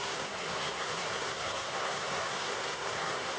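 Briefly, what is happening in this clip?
Torrential rain pouring steadily onto a flooded street, a loud, even hiss of a heavy downpour.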